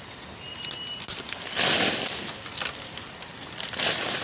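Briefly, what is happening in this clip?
Hands scraping and scooping loose soil and dry leaf litter in short strokes, with a few sharp clicks, over a steady high insect drone.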